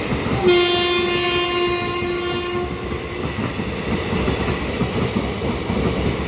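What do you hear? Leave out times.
Indian Railways electric locomotive horn sounding two long blasts.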